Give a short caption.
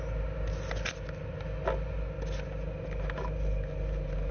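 A cardboard headphone box being closed and handled: the flaps and the packaging rub and scrape.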